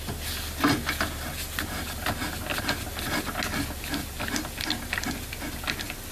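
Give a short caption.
Irregular light metal clicks and knocks as a clutch puller bolt is turned by hand in a snowmobile's water-filled clutch bore.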